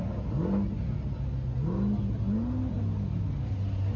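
A car engine idling and being revved in repeated blips, its pitch rising and falling about four times.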